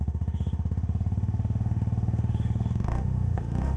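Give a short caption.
Royal Enfield Classic 350 single-cylinder engine running through an aftermarket Neo RC silencer, with a deep, steady thump. The revs rise and fall several times.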